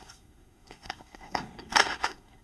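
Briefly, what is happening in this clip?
Clear plastic precision-screwdriver case being handled and opened by hand: scattered sharp plastic clicks and knocks.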